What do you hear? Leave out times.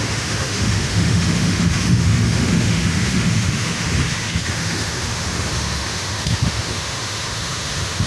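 Heavy rain pouring down on floodwater running through a lane.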